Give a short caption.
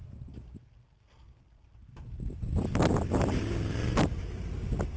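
Engine of a Chevy Blazer-based 4x4 truck running and revving as it drives in loose sand, the pitch rising and falling.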